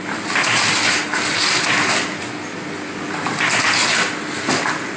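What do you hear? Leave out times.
Nylon cover of a battery-powered 'Catch Me If You Can' cat toy rustling and crinkling in repeated short bursts as its wand sweeps underneath and a cat paws at the fabric. A faint steady hum runs underneath.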